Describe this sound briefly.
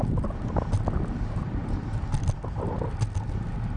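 Bicycle in motion, heard from a handlebar-mounted camera: a steady rumble of wind on the microphone and tyres on the road, with scattered short rattles and knocks from the bike.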